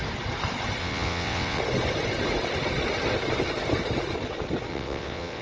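Wind buffeting the microphone in open country: a steady, uneven rumble with no voices.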